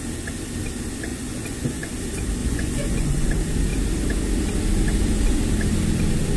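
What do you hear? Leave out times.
Car turn signal ticking steadily and evenly, over the low rumble of road and engine noise inside the car.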